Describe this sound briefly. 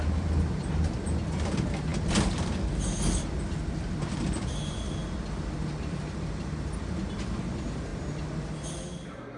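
Inside a moving city bus: the engine's steady low rumble with road noise.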